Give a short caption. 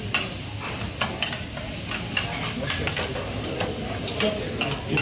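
Seafood and rice sizzling on a hot flat-top steel griddle, with metal spatulas repeatedly scraping and clacking against the plate.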